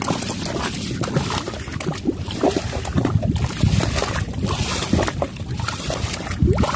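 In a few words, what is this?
water splashing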